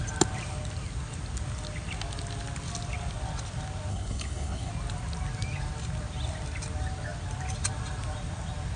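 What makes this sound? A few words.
ambience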